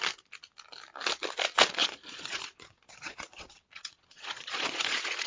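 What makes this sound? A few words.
plastic bags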